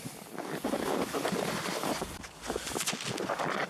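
Footsteps crunching on fresh snow at a walking pace, with a few sharper crunches in the second half.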